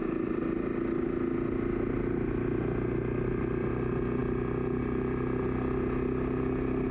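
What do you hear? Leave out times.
Honda CB300F's single-cylinder engine running steadily as the motorcycle cruises, heard from on board.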